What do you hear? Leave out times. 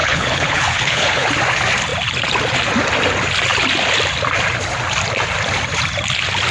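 Asian elephant splashing and wading in shallow floodwater, the water sloshing and churning.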